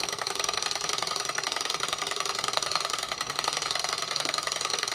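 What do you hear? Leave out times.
Miniature Ringbom-type Stirling engine running, its freely floating displacer tapping rapidly in its cylinder along with the running mechanism. The tapping runs as a fast, even clatter.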